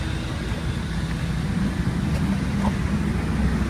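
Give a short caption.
Motor vehicle engine running steadily with a low rumble.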